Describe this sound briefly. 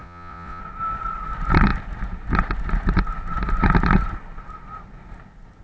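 Mountain bike descending a rough dirt and gravel trail, a steady high whine running under the ride noise.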